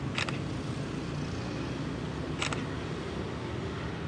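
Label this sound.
camera shutter sound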